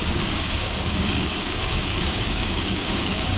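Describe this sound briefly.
Heavy rain on a car being driven on a highway: a steady, even hiss of rain with road and vehicle noise underneath.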